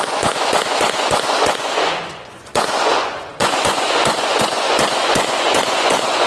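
Rapid competition pistol fire from a Springfield Armory XDm 5.25 in .40 S&W: a string of about six shots roughly a third of a second apart, a pause, a single shot about two and a half seconds in, then a longer string of about eleven shots at the same pace, each shot ringing briefly.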